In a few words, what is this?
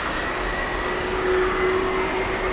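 jet engine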